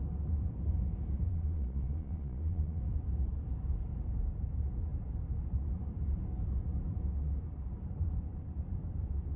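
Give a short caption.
Steady low road rumble inside a moving car.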